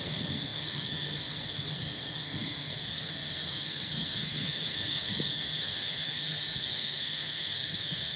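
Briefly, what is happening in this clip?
Steady chorus of insects, a constant high-pitched drone.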